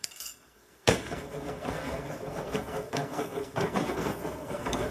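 Maltagliati with sausage and mushrooms being stirred and tossed in a frying pan on a gas hob: a steady sizzle with repeated knocks and scrapes of the pan, starting suddenly about a second in.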